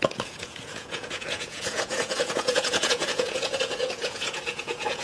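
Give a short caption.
Fingernails and fingertips tapping and scratching rapidly on a handheld object.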